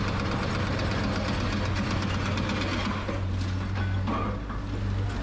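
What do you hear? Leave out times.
Hydraulic excavator's diesel engine running steadily during building demolition.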